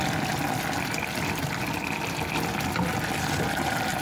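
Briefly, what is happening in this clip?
Fish and vegetable soup simmering in a stainless steel pot with a steady bubbling hiss.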